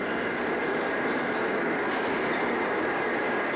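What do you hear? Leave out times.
R68 subway train pulling into the station and braking to a stop.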